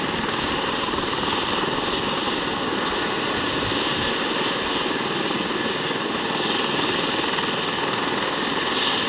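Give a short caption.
Twin-turbine Eurocopter EC135 T2+ helicopter running on the ground with its main rotor and Fenestron ducted tail rotor turning.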